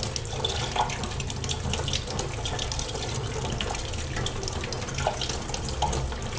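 Tap water running steadily into a stainless-steel sink, splashing over a handful of bitter gourd leaves as they are rinsed and rubbed by hand.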